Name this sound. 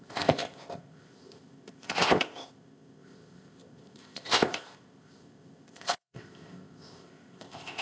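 knife chopping, faucet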